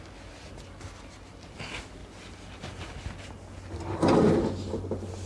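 Kitchen oven door opened and a baking dish taken out: small clicks and knocks, then a louder scrape of metal about four seconds in.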